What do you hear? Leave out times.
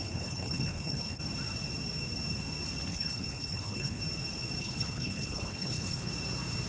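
A steady, high-pitched insect drone, unbroken throughout, over a low rumbling background noise.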